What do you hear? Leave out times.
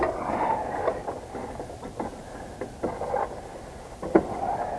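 Scattered clicks, knocks and rustling of hand work with tools and wires inside a heat pump's control panel.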